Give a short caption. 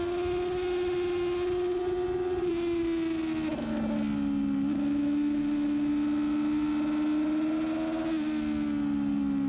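Yamaha R6 inline-four engine at high revs, heard onboard.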